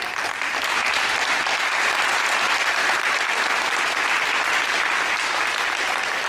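Audience applauding: scattered claps at first, filling in to steady clapping from many hands about half a second in.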